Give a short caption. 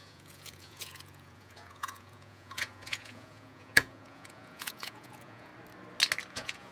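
Sharp separate clicks and taps as duck eggs are cracked open over a metal bowl.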